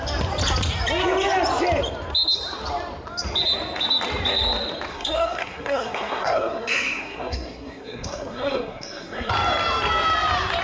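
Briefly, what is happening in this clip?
Basketball game sound in a gymnasium: a basketball bouncing on the hardwood court amid indistinct voices of players and spectators, all echoing in the hall.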